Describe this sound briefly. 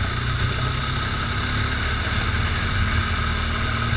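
Motorcycle engine running steadily at low speed, with wind noise on the mounted camera's microphone.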